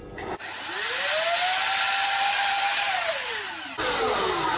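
Personal blender grinding cashews into flour. About half a second in, the motor whirs up to speed with a rising whine and runs steadily for a couple of seconds. It then winds down, its pitch falling.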